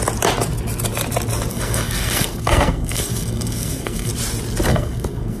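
Clear plastic shrink-wrap on an eyeshadow palette crinkling and tearing as it is unwrapped by hand, with a few sharp snaps, the loudest just under two and a half seconds in.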